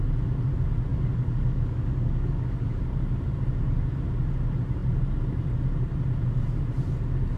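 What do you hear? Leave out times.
Steady low drone inside a car's cabin while the car sits stopped with its engine idling.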